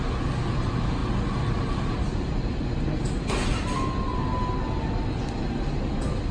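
Steady low rumble of indoor background noise, with a sharp click about three seconds in and a faint short whistle-like tone just after it.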